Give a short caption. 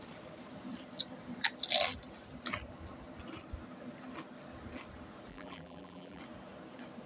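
Crunchy ghost pepper chips being bitten and chewed.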